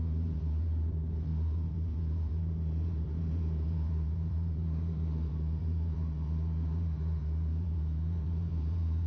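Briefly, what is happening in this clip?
Steady drone of a turboprop airliner's engines and propellers heard from inside the cabin during takeoff and climb-out: a deep, even hum with a few steady tones above it.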